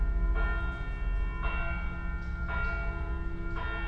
Savinjsko nabrežje, Celje, Slovenia - flood barrier resonance
from within flood barrier fragment at the river bank, church bells
2 November 2013, 17:14